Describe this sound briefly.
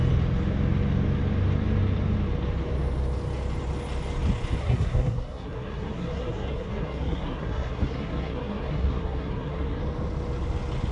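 Heavy vehicle engine running, revving up and down a couple of times.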